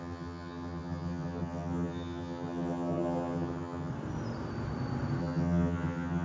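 A motor vehicle's engine passes by: a steady low hum that swells for a few seconds near the middle and then fades, with a few faint high bird chirps.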